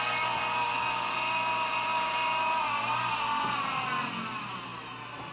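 Small brushless (BLDC) motor spinning a propeller on the end of a pivoting test arm, running with a steady high whine. About halfway through the whine glides down in pitch and grows quieter as the motor slows, its speed set by the driver's speed and angle controllers.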